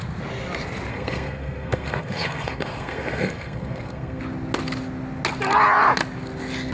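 Inline skate wheels rolling on asphalt, with a few sharp clacks, the loudest nearly four and a half seconds in, and a short louder noisy burst about five and a half seconds in.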